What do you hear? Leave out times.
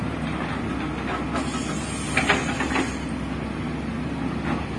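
Excavator's diesel engine running steadily at a construction site, with a few short sharp metal clanks from the machine working.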